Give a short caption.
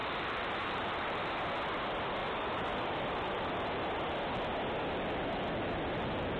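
A high-power rocket motor ignites and lifts off.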